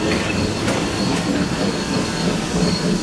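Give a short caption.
Passenger cars of a steam-hauled excursion train rolling slowly past, wheels rumbling and clicking on the rails.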